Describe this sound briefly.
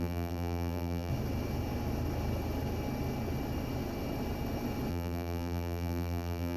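Police helicopter's engine and rotor noise heard from on board: a steady, even rumble with a thin, steady high whine over it.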